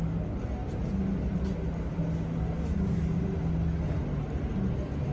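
Street traffic: vehicle engines running with a steady low hum and road noise.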